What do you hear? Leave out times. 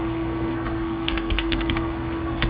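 Computer keyboard typing: irregular short runs of keystrokes as a number is keyed in.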